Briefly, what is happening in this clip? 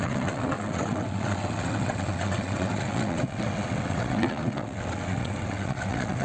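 Terex Finlay mobile crusher working concrete rubble, fed by a Caterpillar 330C excavator: a steady diesel drone under continuous grinding and clatter of broken concrete.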